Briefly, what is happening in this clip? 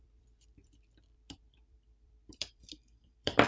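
Scattered faint clicks and taps as a pry tool and fingertips work on a smartphone main board, unclipping its coaxial antenna cable connectors.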